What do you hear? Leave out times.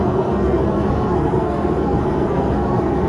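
Steady cabin noise inside a Bombardier CRJ-700 regional jet in descent: a constant rush of airflow and jet engine noise with a low hum.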